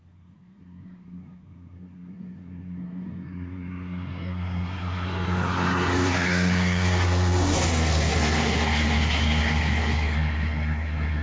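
A motor vehicle passing on the road, its engine hum and tyre noise growing steadily, loudest about seven and a half seconds in, then fading a little.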